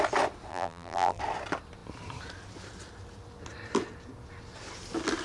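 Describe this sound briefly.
A plastic food tub's snap-on lid being pried off: several sharp clicks and short scrapes of plastic.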